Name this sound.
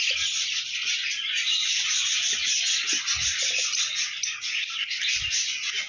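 lovebird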